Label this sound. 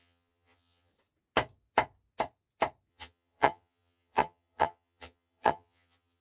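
chopping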